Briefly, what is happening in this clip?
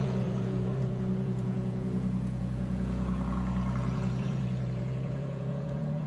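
Ferrari LaFerrari's V12 engine running as the car pulls away at low speed.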